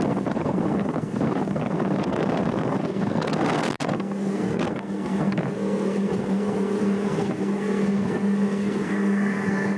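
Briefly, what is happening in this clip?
Motorboat engine running at speed, a steady engine note over the rush of water and wind buffeting the microphone.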